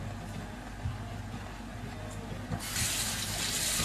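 Kitchen sink tap turned on and running as hands are rinsed under it, starting near the end.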